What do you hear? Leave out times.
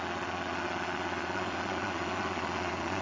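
John Deere 8200 tractor's six-cylinder diesel engine running steadily under ploughing load.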